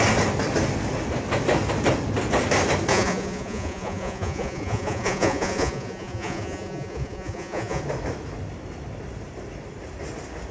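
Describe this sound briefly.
Freight cars rolling across a trestle bridge: steel wheels clacking and clicking over the rail joints, loud and steady.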